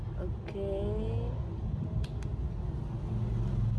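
A low, steady background rumble, with a woman's short hummed vocal sound about a second in and two small clicks a little past the halfway point.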